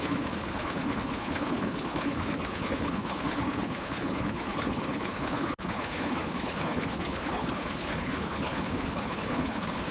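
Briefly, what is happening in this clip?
Hanshin 6LU32G six-cylinder marine diesel main engine running steadily just after being started, a loud, even engine-room din.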